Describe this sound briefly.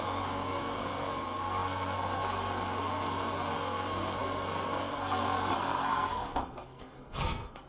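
Manual vertical milling machine running an end mill through finishing cuts on a brass hand wheel on a rotary table.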